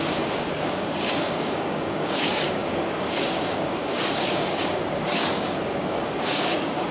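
Soft, regular breathing: a short airy puff about once a second over a faint steady hiss.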